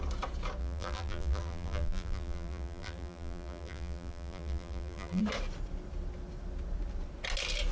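Light clicks and taps of a plastic model railway turntable and its small motor unit being handled and fitted, with a louder click about five and a half seconds in and a short louder scuff near the end.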